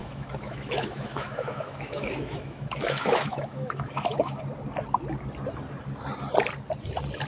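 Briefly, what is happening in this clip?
Irregular splashing and sloshing of shallow water as a person wades out and lands a hooked carp by hand.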